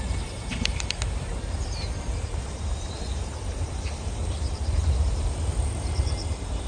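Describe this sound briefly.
Park ambience: a steady low rumble on the microphone under a thin, high, steady insect drone.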